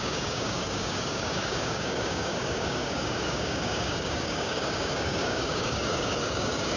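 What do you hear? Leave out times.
River rapids rushing over and between rocks: a steady, even rush of white water.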